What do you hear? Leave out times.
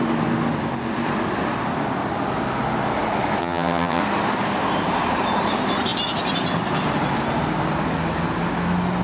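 Street traffic.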